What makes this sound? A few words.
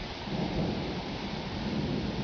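thunderstorm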